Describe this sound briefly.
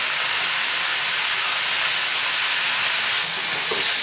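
Paneer cubes sizzling as they fry in hot butter and oil in a kadai, stirred with a wooden spatula.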